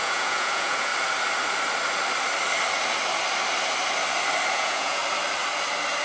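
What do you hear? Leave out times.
Handheld hair dryer blowing steadily.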